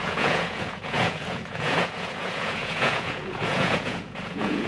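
Rustling and crinkling of packaging handled and pulled open by hand, in irregular surges.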